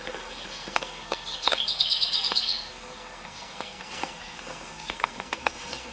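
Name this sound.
bird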